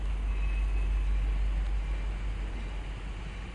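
Freight train rolling steadily across a road crossing down the street: a continuous low rumble with a noisy wash of wheel and road sound over it.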